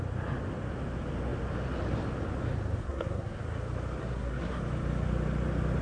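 Motorcycle engine running steadily at cruising speed, a low hum under a constant rush of wind and tyre noise, growing a little louder in the last second or so.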